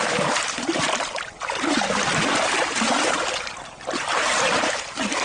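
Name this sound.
footsteps in water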